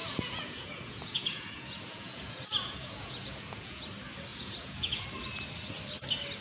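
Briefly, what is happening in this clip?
Small birds chirping in short, high calls scattered throughout, over a steady low background hum of the surroundings.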